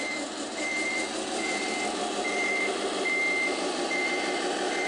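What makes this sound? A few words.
RC truck sound module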